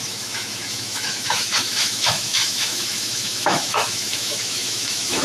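Ground beef sizzling steadily as it browns in a skillet, with a few light scrapes and clicks of a spatula against the pan and two sharper knocks about two-thirds of the way through.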